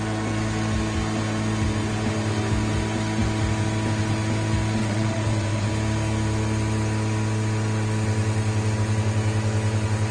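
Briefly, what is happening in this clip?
Spindle of a Denver Quota CNC stone router running a water-cooled diamond tool into a granite slab: a steady machine hum and whine over grinding and spraying hiss.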